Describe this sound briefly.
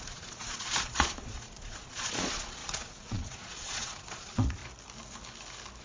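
Plastic Amazon mailer bag being opened and handled, its film crinkling, with several loud sharp snaps.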